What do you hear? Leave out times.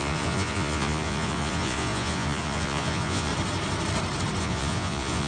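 Tractor with a mounted reaper, its diesel engine running steadily and slowly growing fainter.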